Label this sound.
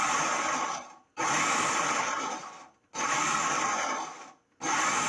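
food processor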